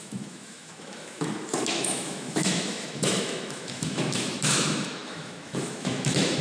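Dancers' feet and bodies landing and sliding on a studio floor: a run of irregular thuds, each followed by a short brushing scuff, beginning about one and a half seconds in.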